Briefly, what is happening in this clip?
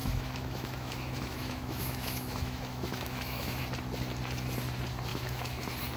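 Footsteps walking along a paved path, over a steady low hum.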